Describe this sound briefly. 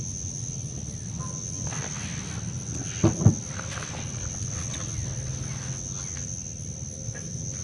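Insects trilling in one steady high-pitched note.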